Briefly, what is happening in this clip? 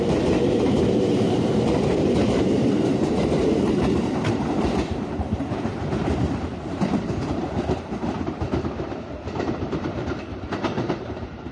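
JR 255 series limited-express electric train pulling out and picking up speed past the platform.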